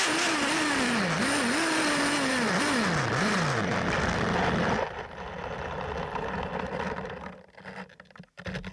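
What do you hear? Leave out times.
Kyosho Inferno MP9 1/8-scale buggy's OS nitro glow engine running hard, revving up and down over and over as it is driven.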